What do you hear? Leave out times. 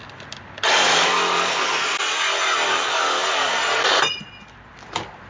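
Handheld power saw cutting through a metal chain-link gate spreader bar.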